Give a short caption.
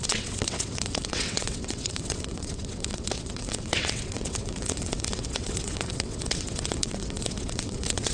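Wood fire crackling faintly: irregular sharp pops and snaps over a low steady hiss.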